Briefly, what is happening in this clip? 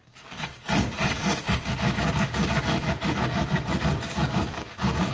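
Handsaw cutting through green rigid foam board: a first stroke or two, a short lull.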